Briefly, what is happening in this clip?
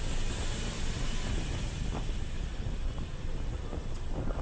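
Steady rush of wind and road noise with an engine running underneath, heard from a camera riding on a moving vehicle through town streets.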